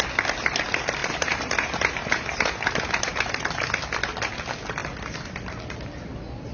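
Crowd applauding, the clapping thinning out and dying away about five and a half seconds in.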